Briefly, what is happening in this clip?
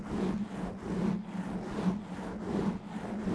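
Natural fingernails scratching fast and hard over a foam microphone windscreen, close to the mic.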